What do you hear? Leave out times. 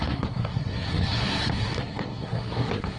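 Aerial firework shells bursting one after another.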